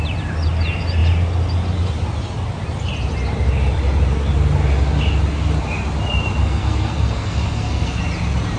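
A low, steady rumble with birds chirping now and then, the chirps thickest near the start.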